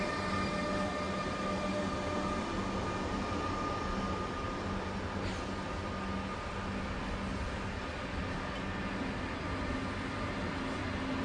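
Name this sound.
electric locomotive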